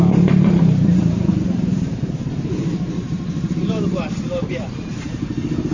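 A motorcycle engine running close by, loudest at the start and fading away over the first couple of seconds, among people talking.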